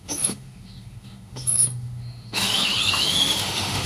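Battery-powered Power Wheels Rhino ride-on toy driving, its electric motors and plastic gearboxes humming. Two short knocks come early. From about two and a half seconds in it gets much louder, with a wavering high whine as it passes close.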